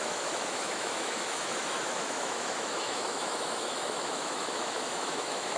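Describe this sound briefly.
Waterfall cascading down smooth rock slabs, heard close up as a steady, unbroken rush of water.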